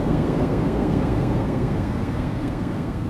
南田海岸, 台東縣達仁鄉 - In the bush
At the beach, Sound of the waves, In the bush
Zoom H2n MS+XY
Daren Township, 台26線, 23 March 2018, ~12:00